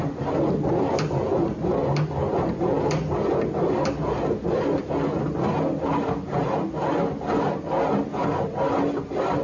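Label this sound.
English wheel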